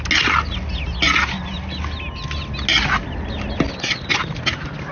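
A metal spatula scraping and knocking against a large steel wok several times while stirring, with chickens clucking in the background.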